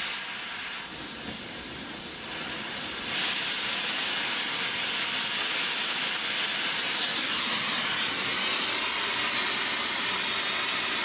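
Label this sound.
gas torch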